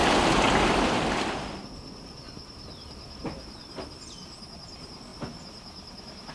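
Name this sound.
vehicle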